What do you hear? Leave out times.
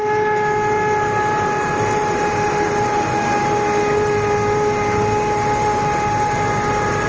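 Tractor-driven sunflower threshing machine running steadily: a constant pitched hum with several overtones over a dense noise of the working machinery.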